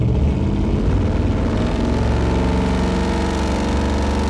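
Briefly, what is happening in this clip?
1986 Chevy Suburban's 454 big-block V8 with headers and true 3-inch dual exhaust under repeated hard acceleration.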